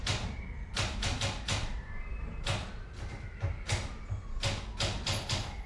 Mladinska, Maribor, Slovenia - typewriter and wind
rewriting 18 textual fragments, written at Karl Liebknecht Straße 11, Berlin, part of ”Sitting by the window, on a white chair. Karl Liebknecht Straße 11, Berlin”
window, wind, typewriter, leaves and tree branches, yard ambiance